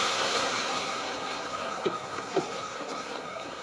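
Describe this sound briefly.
White wine hitting a hot pot of frying onion and garlic, deglazing it.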